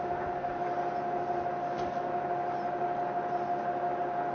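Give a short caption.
Metal lathe running steadily at slow speed with a constant gear whine, its carriage feeding along under the leadscrew as a single-point tool cuts an ACME thread on a steel shaft.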